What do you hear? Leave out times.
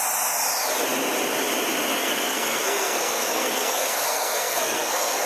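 Steady rush of jet engine and airflow noise inside the cockpit of a Canadair CT-114 Tutor jet, its single J85 turbojet running at an even pitch and level.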